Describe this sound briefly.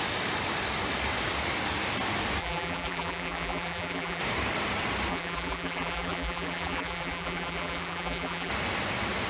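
High-pressure atomizing paint spray guns hissing steadily as they spray paint.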